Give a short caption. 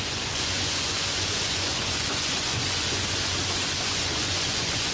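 Heavy rain falling steadily: an even, unbroken hiss with the odd faint drop tick.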